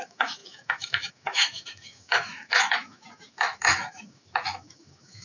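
White chalk writing on a green chalkboard: a string of short, irregular taps and scratches as each stroke of the letters is drawn.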